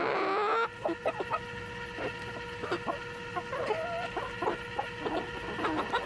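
Backyard hens and roosters clucking while they feed on treats, with many short clucks throughout. One loud call sounds right at the start and lasts under a second, and a shorter rising call comes about four seconds in.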